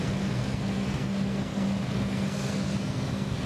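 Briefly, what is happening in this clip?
Industrial vacuum conveying system for beef feet running: a loud, steady machine drone with a constant low hum.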